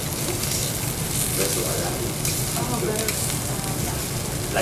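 Food sizzling on a hot teppanyaki steel griddle, a steady hiss and crackle of frying, with a short tap about near the end.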